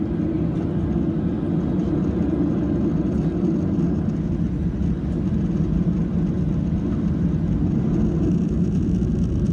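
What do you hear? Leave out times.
Boeing 737-800's CFM56 jet engines running at low thrust as the airliner taxis, heard inside the cabin as a steady deep rumble.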